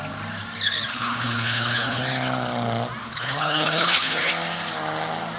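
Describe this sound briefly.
Drift cars' engines revving hard, the pitch rising and falling again and again as they slide through the turns.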